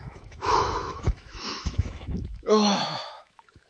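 A man breathing hard in icy lake water: loud rasping breaths in and out, the forced breathing of cold-water shock, with a short voiced groan about two and a half seconds in.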